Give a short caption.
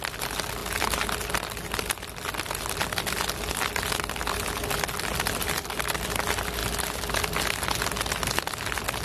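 Steady rain pattering.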